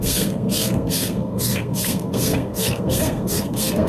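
Sephora makeup setting spray pumped over and over, about three short fine-mist hisses a second.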